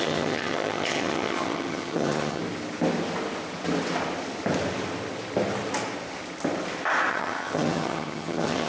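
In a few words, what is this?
footsteps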